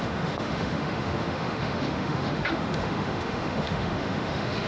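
Chickens peeping and clucking nearby: short, high, falling chirps come every second or so over a steady background hiss.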